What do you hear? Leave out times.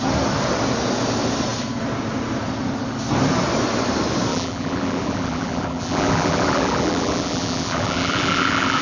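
Hot-water extraction carpet-cleaning wand, a steady suction hiss that dips and swells with each stroke over the carpet.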